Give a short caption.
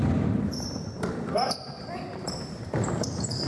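A youth basketball game on a hardwood gym floor: the ball bouncing and players' shoes squeaking, with spectators' and players' voices echoing in the hall.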